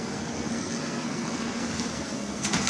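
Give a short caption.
Inside a MAN 18.240 single-deck bus on the move: its six-cylinder diesel engine running, the engine note stepping down and up as the bus slows and picks up speed, with sharp rattles and knocks from the body.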